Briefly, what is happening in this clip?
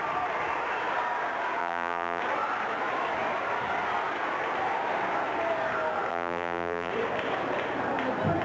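Audience applauding and cheering, with voices calling out over the clapping.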